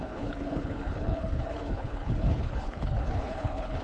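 Wind buffeting the action camera's microphone and tyres rolling on gravel as a Rocky Mountain Altitude Powerplay e-mountain bike is ridden, with a faint steady whine from its Powerplay mid-drive motor under assist.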